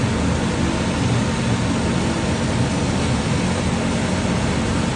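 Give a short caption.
Laser cutting machine at work: a steady hum and rush of air from its fans and air assist, with a few faint ticks.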